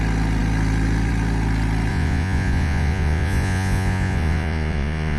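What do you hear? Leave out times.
Volvo ECR88 compact excavator's diesel engine running steadily at half throttle while the machine pulls out and lifts a large pine stump. Two light knocks come through.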